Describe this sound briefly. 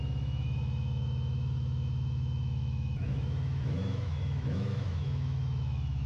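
Subaru EJ20 turbo flat-four engine started as a final test of its rebuilt coil pack wiring connector.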